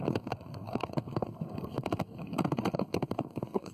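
Irregular crackling and knocking: handling noise from a phone held in the hand, fingers rubbing and tapping over its microphone.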